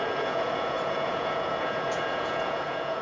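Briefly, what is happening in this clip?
Stationary diesel freight locomotives running, a steady hum made of several held pitched tones over a hiss, with scattered sharp clicks.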